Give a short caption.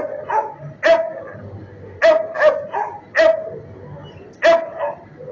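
Shelter kennel dog barking in repeated clusters of sharp, loud barks, several at a time with short pauses between.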